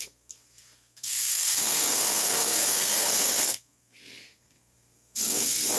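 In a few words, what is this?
airbrush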